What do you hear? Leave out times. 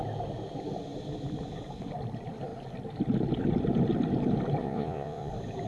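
Scuba regulator breathing underwater: a short hiss on each inhale.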